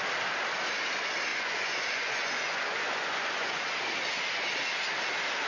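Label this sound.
train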